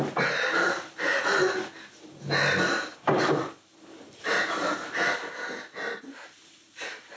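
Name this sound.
breathing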